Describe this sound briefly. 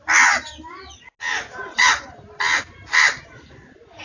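Crow cawing: harsh, short caws in loose bursts of two to five.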